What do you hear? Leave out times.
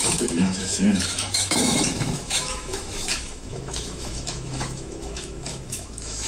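Steel ladles and spoons clinking and scraping against stainless steel serving bowls and plates as curry is served and a meal is eaten. There are scattered light clinks.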